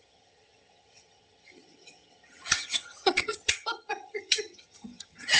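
Handling noise from a camping cookware kit: a quiet start, then from about halfway a cluster of clicks, taps and short scrapes, with a louder rasp near the end.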